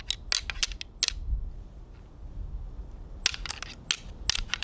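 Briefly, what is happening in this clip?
A pair of deer antlers rattled together, clacking and grinding in three bouts of rapid sharp clicks with short pauses between them. This is rattling to imitate two whitetail bucks sparring. Wind rumbles on the microphone underneath.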